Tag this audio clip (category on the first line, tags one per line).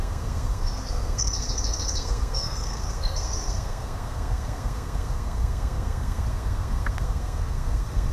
Soundscapes > Nature
phenological-recording
meadow
field-recording
alice-holt-forest
nature
raspberry-pi
soundscape
natural-soundscape